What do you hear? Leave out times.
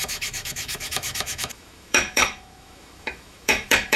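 Hand filing on a small steel patchbox hinge.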